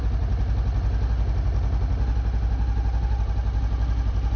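2013 Honda CBR500R's parallel-twin engine idling steadily through its stock exhaust, moments after a cold start after sitting for several days.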